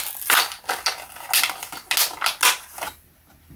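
Small needle storage tubes clicking and clattering against each other as they are handled, an irregular run of sharp clicks that stops about three seconds in.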